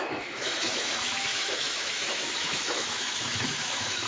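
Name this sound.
water faucet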